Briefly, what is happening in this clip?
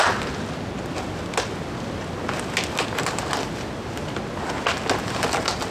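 Dry, dead conifer branches and twigs snapping and crackling as they are broken off and pulled by hand, in bursts of quick sharp cracks separated by short pauses.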